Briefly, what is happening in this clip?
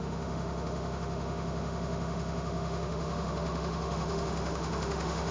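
Diesel-hydraulic miniature locomotive D1994 "Eastleigh" running steadily as it draws its coaches up to the platform.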